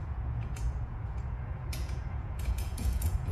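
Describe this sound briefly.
Light metallic clicks and scrapes of a steel nut being threaded by hand onto a foosball rod's threaded end, with small parts picked up off the playfield, over a steady low hum.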